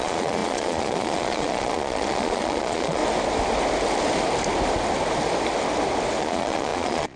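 Fast, shallow river water rushing over a stony riffle: a steady rushing noise that cuts off suddenly near the end.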